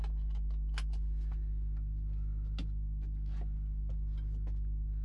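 Volvo FH 460 truck's diesel engine idling, a steady low hum, with scattered sharp clicks and clinks of the seatbelt being pulled across and buckled.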